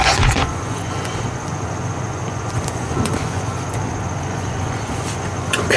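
Three sharp clicks in the first second, then a low steady room hum with a thin high whine and a few faint ticks.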